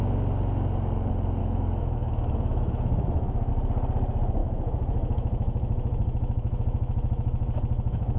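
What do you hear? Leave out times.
ATV engine running steadily as the four-wheeler drives across the ice.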